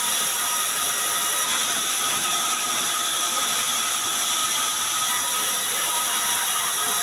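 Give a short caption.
Sawmill bandsaw running and cutting lengthwise through timber planks, a loud, steady high-pitched whine that never lets up.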